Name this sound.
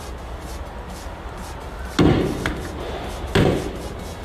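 knock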